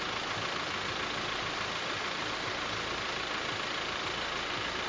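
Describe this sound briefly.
Car engine idling at a closed railway level crossing, a steady unbroken running sound.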